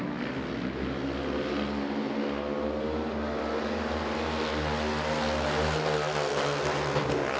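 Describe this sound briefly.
Engines of three speedway racing quads running hard around a dirt oval, a continuous loud drone whose pitch rises and falls again and again as the riders accelerate and back off.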